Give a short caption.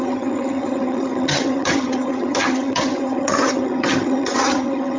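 Metal spoon knocking and scraping in a cooking pan while vegetables are stirred: irregular sharp clicks and scrapes, some in quick clusters, over a steady low hum.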